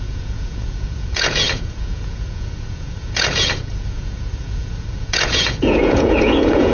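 Camera shutter clicks, three of them about two seconds apart. About five and a half seconds in, a faint steady background sound sets in.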